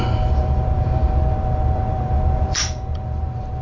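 AR-15 dry-fired: a single sharp click about two-thirds of the way in as the hammer drops on a trigger pull. The trigger's creep has been taken out by a newly fitted adjustable grip screw.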